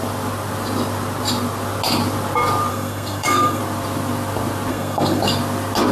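Kitchenware being handled: about six sharp knocks and clinks of bowls and utensils spread through a few seconds, two of them ringing briefly like metal or glass set down.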